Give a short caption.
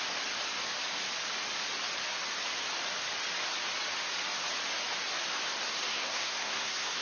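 Recorded rain sounds: a steady, even hiss of rainfall.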